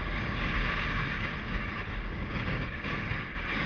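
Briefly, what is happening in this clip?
Strong wind blowing across the camera microphone, a steady rumbling noise.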